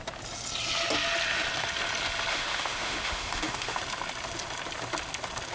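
Beaten eggs poured into a very hot pan of butter and bacon grease, frying with a steady sizzle that builds about half a second in as the egg hits the pan.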